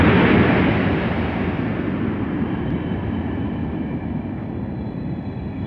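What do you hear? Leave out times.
Electric-locomotive-hauled passenger train passing along the platform.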